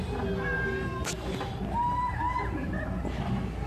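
Young children's high-pitched calls and squeals on a playground, with a single sharp click a little over a second in.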